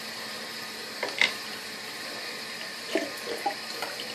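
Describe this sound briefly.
Shaving brush working Proraso shaving cream into a lather in a wet palm: a steady wet hiss, broken by a few short knocks from handling the brush.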